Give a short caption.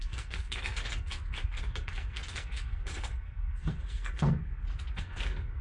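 Foil trading-card pack crinkling and rustling in gloved hands as it is opened and handled.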